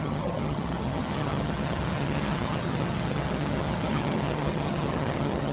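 Surf breaking on a sandy beach: a steady rushing wash of waves.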